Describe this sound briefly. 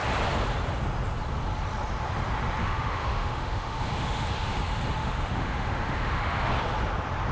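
Wind and road noise on a bicycle-mounted camera while riding, a steady loud rumble with a thin constant whine underneath.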